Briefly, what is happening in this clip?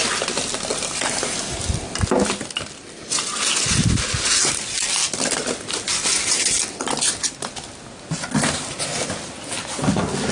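Rustling and crinkling of bubble wrap and foam packing peanuts being handled while a bubble-wrapped block is lifted out of a cardboard box.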